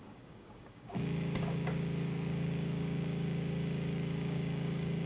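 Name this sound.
synth oscillator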